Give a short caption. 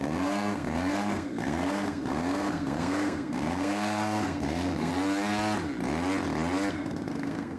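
GP 61cc two-stroke gasoline engine on a large RC aerobatic plane, turning a 24x9 carbon propeller in a ground run-up. The throttle is opened and closed over and over.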